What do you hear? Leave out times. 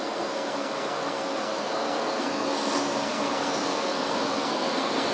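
Belgian NMBS electric multiple unit moving along the platform, its motors and wheels running with a steady rumble that grows gradually louder as the train picks up speed.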